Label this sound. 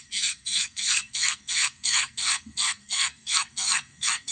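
nail file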